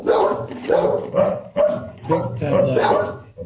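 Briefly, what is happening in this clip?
Dogs barking over and over in shelter kennels, an almost unbroken din with only brief gaps.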